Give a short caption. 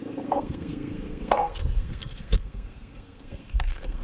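A metal ladle knocking and clinking against a steel cooking pot of porridge, several sharp knocks, with chickens clucking in the background and a low rumble underneath.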